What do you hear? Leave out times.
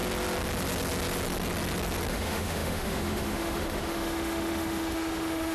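Stock car's V8 engine running hard at high track speed, heard from inside the cockpit: a steady, very loud engine note whose pitch rises and falls only slightly, over heavy wind and road noise.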